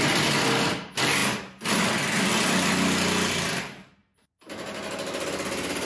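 Cordless impact driver loosening T40 Torx tailgate hinge bolts: three bursts of hammering in the first four seconds, a short pause, then a longer, steadier run.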